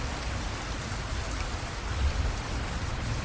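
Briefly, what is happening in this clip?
Steady rain falling and pattering on surfaces.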